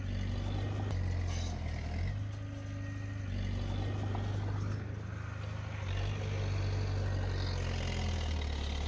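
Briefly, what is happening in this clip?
Diesel engine of a Komatsu D30P crawler bulldozer running steadily while working.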